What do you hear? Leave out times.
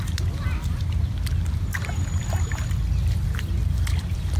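Hands splashing and sloshing in shallow muddy water while feeling for fish, many small splashes and clicks over a steady low rumble.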